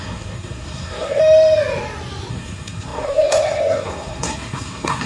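A cat meowing three times, each drawn-out call rising and falling in pitch, about two seconds apart.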